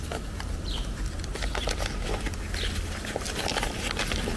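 Light scattered crinkles and clicks of a paper seed packet and plant label being handled, with faint bird chirps about a second and three seconds in, over a low rumble of breeze.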